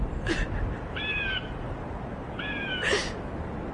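A young woman crying quietly: a breathy gasping sob about half a second in and another at three seconds. Between them come two short, animal-like cries.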